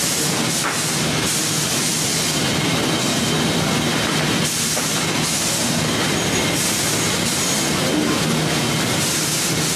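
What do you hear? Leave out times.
Chip-N-Saw sawmill line running steadily: a loud, continuous hiss and clatter from the machinery and chain conveyors carrying sawn boards, with a few sharp knocks.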